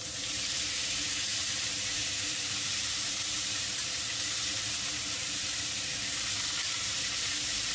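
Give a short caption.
Beef steaks sizzling in olive oil in a stainless frying pan, turned with metal tongs.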